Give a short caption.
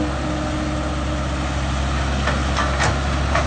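Caterpillar E110B hydraulic excavator's diesel engine running steadily under digging work.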